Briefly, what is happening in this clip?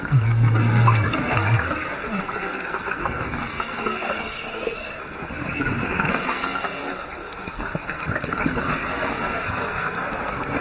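Scuba regulator breathing heard underwater.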